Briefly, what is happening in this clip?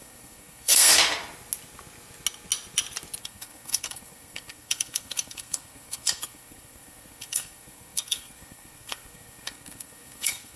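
Scattered small metal clicks and clinks of hand tools on a Honda XR600 engine's valve gear, as a feeler gauge is worked between the rocker arm and valve and a wrench handles the adjuster lock nut. There are a few louder bursts of clatter.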